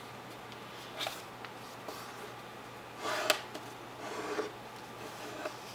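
Paper being folded and creased by hand on a hard tabletop: a few short rustles and scrapes, the loudest about three and a half seconds in with a sharp snap. A steady low hiss lies underneath.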